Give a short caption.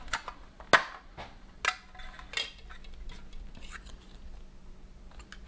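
Small metal ration tin and its packaging being handled: a string of clinks and taps among rustling.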